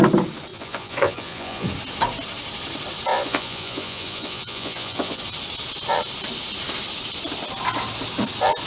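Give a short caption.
Insects droning steadily at a high pitch.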